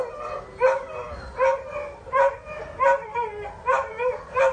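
Kennelled shelter dogs barking repeatedly, about two barks a second.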